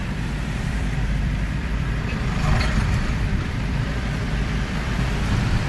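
Road traffic passing close by: a steady low rumble of cars and vans driving over the bridge roadway.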